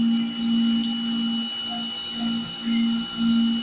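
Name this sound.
hum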